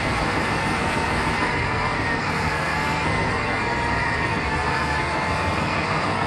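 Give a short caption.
Freightliner bucket truck's diesel engine running steadily, with a steady whine from the Altec AT37G's hydraulics as the aerial boom is raised.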